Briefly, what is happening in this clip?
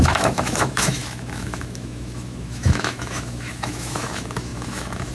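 Pages of a hardcover picture book being handled and turned.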